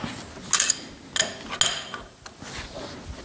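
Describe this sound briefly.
Steel wrench clinking and scraping against threaded steel hydraulic hose fittings as they are tightened, in short irregular clusters of sharp metallic clinks with pauses between.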